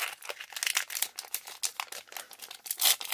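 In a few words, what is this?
foil wrapper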